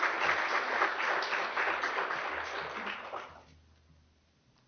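Audience applauding as a name is called, the clapping dying away about three and a half seconds in.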